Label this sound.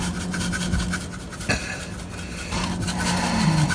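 sesame seed shaker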